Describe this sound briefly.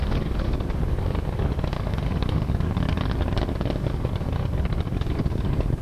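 Falcon 9 rocket's nine Merlin engines during ascent, heard from a distance: a steady deep rumble laced with dense crackling.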